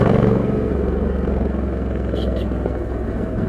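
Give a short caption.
Honda Africa Twin 1100 DCT's parallel-twin engine through its stock exhaust on the move.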